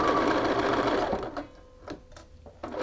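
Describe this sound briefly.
Bernina sewing machine stitching at a steady speed in two long runs.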